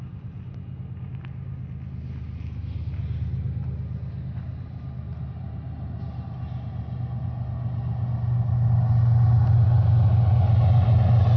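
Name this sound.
diesel locomotive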